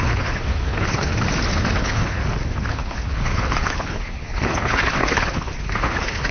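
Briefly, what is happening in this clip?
Kellys Noid downhill mountain bike ridden fast down a rough trail: wind rushing over the camera microphone, with the rumble and steady clatter of tyres and frame over rocks and roots.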